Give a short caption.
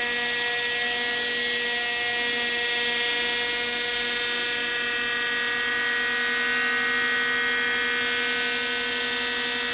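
Thunder Tiger Raptor 30 nitro RC helicopter hovering: its small two-stroke glow engine and rotors give a steady high-pitched whine, with small shifts in pitch as the pilot holds it in a low hover.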